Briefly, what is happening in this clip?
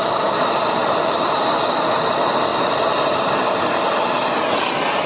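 A gas brazing torch's flame hisses steadily as it heats a copper pipe joint on an AC compressor's accumulator for brazing.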